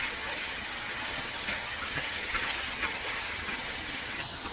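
Chicken pieces sizzling in oil and spices in a wok over a wood fire, stirred with a spatula that gives a few faint scrapes: chicken kosha at the slow-frying stage. The steady high sizzle drops away shortly before the end.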